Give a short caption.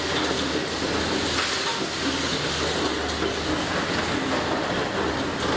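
Caterpillar demolition excavator's hydraulic shear crunching reinforced concrete and tearing rebar, with a continuous crackle of breaking and falling debris over the steady running of its diesel engine.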